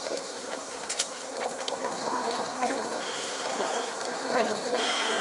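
A pot of kimchi hot pot simmering on a gas camp stove, with steady bubbling and a couple of light clicks from utensils.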